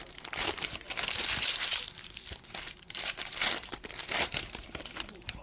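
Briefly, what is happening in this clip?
Trading-card pack wrappers being torn open and crinkled by hand as the cards are pulled out and handled, in repeated irregular bursts of crackling.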